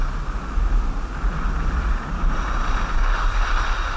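Skis hissing and scraping over groomed snow on a downhill run, swelling louder in the second half, with wind buffeting the microphone underneath.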